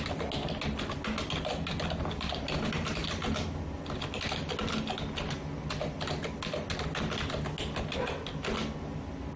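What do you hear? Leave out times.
Typing on a keyboard: a fast, uneven run of key clicks with brief lulls, over a low steady hum.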